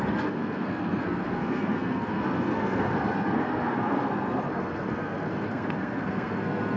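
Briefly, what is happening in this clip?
Semi tractors' diesel engines running as tractor-trailers pull slowly away, a steady heavy drone.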